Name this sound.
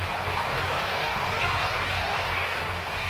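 engine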